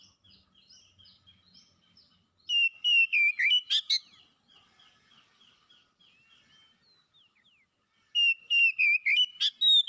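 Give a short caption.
Male Oriental magpie-robin singing.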